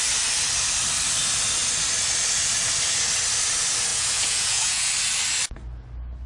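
Compressed-air blow gun giving a steady hiss that cuts off abruptly near the end.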